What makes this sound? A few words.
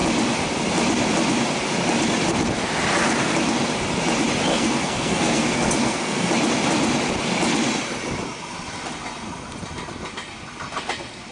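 passenger train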